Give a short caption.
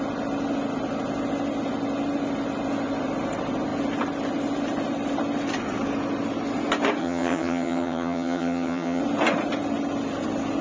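JCB 3DX backhoe loader's diesel engine running steadily under load as the backhoe digs, with a few sharp knocks from the bucket and arm working the stony soil.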